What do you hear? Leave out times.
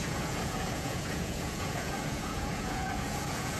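Busy kitchen work at a naan station: a rolling pin and hands working dough on a stainless-steel counter, giving runs of sharp clicks and knocks over a steady low hum.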